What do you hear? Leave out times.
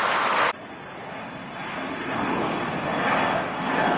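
Boeing 737-500 jet engines.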